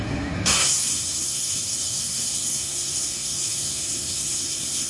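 Instant Pot electric pressure cooker doing a quick release: steam jets from the release valve with a loud, steady hiss that starts suddenly just under a second in, once the release button is pressed.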